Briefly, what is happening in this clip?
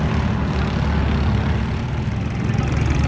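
Several rental go-karts lapping the track, their small engines droning and changing pitch as they brake and accelerate.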